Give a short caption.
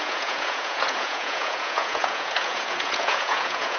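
Steady rain on a corrugated roof: an even hiss thick with small drop ticks, with no break or change.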